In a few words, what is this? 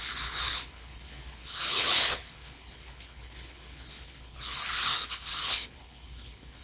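knife scraping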